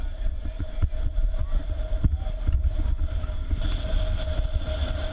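Wind buffeting a helmet-mounted camera's microphone as a BMX bike races over the track, with short knocks from the bike and rider. A steady thin whine runs underneath and grows louder about four seconds in.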